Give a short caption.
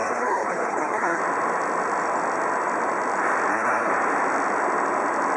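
Steady rushing noise of a railway station yard at a distance.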